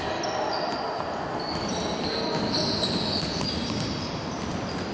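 Basketballs bouncing on a wooden gym floor as they are dribbled, with sneakers giving short, high squeaks on the boards.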